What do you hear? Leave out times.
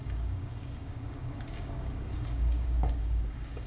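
Wet squishing of a hand kneading chicken drumsticks in a thick red spice marinade in a stainless steel bowl, with a few sharp clicks against the bowl, over a steady low hum.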